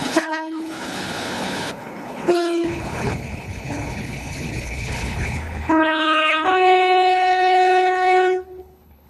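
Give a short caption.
Two-tone horns of British diesel multiple-unit trains, including a Class 150 Sprinter and Class 185 units, sounding a series of short blasts that step between a higher and a lower note. Between the blasts comes the rumble of a train running through the station.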